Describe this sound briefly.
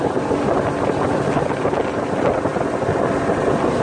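Boat's outboard motor running steadily under way, with wind on the microphone.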